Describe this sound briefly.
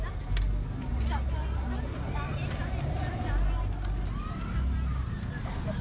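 Voices and general chatter of an outdoor crowd, over an uneven low rumble.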